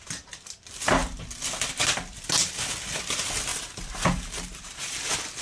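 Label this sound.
packaging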